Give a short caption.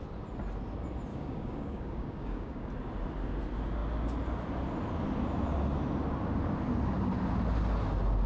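Road traffic passing along a town-centre street.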